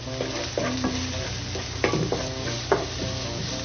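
Chopped onion sizzling in hot oil in a non-stick frying pan, stirred with a wooden spatula that scrapes across the pan in repeated strokes.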